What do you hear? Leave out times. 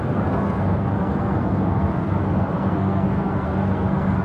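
Steady road and engine noise inside the cabin of a moving minivan at highway speed.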